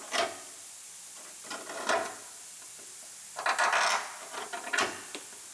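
A hand scribe scratching and scraping against the sheet-steel inner rocker panel of a 2006 GMC Sierra cab, marking a cut line. Four short scrapes, the longest and loudest a little under a second long, about four seconds in.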